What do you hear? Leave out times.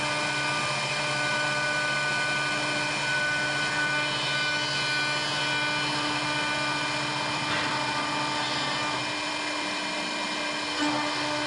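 CNC wood lathe's horizontal router spindle running with a steady whine as it cuts spiral grooves into a turning wooden baluster.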